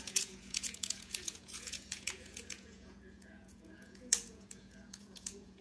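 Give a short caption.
Foil trading-card pack wrapper crinkling and crackling as someone works at tearing it open.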